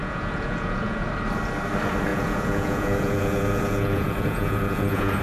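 Ultrasonic cleaning tank running with its liquid circulating: a steady hiss from the water, with several held tones and a low hum.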